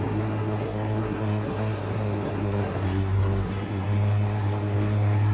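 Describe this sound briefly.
New York City Subway train in the station, running with a steady low hum over broad rail noise.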